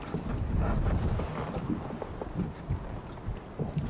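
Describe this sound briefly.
Wind buffeting the microphone over choppy water around a plastic fishing kayak, a steady low rumble broken by a few short knocks and clicks.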